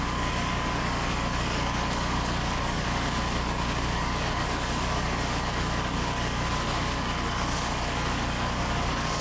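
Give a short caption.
High-pressure drain jetter's engine-driven pump running steadily with a low hum while the jetting hose is fed into a sewer pipe.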